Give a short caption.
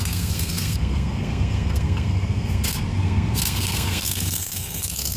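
Stick (shielded metal arc) welding: the electrode's arc crackling and sizzling as tack welds are laid on a steel pipe-to-tee joint, over a steady low hum.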